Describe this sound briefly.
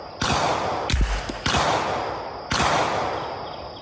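String of .22 LR shots from a semi-automatic Ruger 10/22 target rifle, rapid fire.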